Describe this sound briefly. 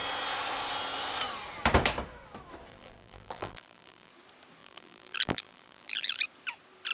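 Handheld hot-air heat gun run to soften PVC foam board for bending.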